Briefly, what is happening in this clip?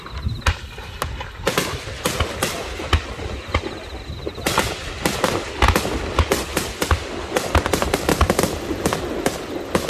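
Aerial fireworks barrage: shells launching and bursting in quick succession, a dense, irregular run of sharp bangs and crackles over a low rumble.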